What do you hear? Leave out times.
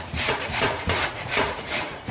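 Hand mixing wholemeal flour and water into dough in a glass bowl.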